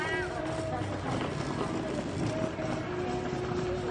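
Indistinct voices of several people talking in the background, over a steady low rumble.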